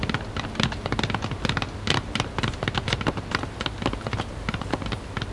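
Footsteps of several people in boots walking on a wooden floor: many irregular, sharp steps, several a second.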